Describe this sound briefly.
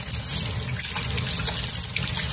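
Kitchen tap's pull-out spray head running water into a sink, a steady spray and splash while the sink is rinsed.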